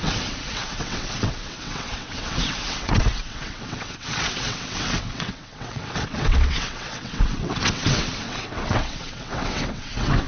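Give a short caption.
Handling noise of a person moving about inside a Jeep: irregular thumps and knocks against the interior, mixed with rustling of blankets and fabric as bedding is laid out.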